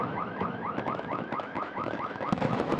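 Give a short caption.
Electrically fired fireworks display going off continuously: overlapping bursts, pops and crackling stars.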